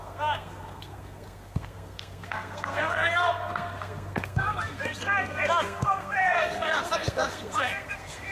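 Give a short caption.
Football players calling and shouting to one another during play, with a few sharp thuds of the ball being kicked.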